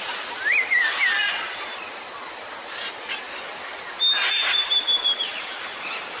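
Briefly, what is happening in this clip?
Wild birds calling and chirping over a steady outdoor background hiss.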